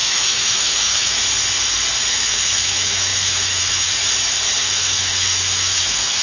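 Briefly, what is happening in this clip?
High-speed dental drill with a diamond burr running with a steady hiss and a faint high whine as it cuts through a canary's metal leg band.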